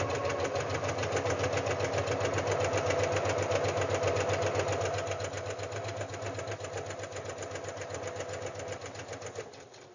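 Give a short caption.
Janome sewing machine with a walking foot running a straight stitch through layered fabric. There are two long runs of rapid, even stitching.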